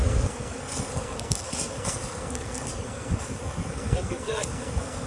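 Swarm of honeybees buzzing around a wooden hive box entrance, a steady hum with individual bees zipping past. Wind rumble on the microphone fades in the first half second.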